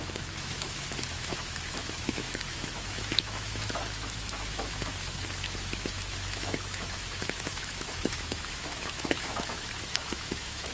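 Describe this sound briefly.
Steady rain falling, with many separate drops ticking close by over an even hiss, and a faint low rumble underneath.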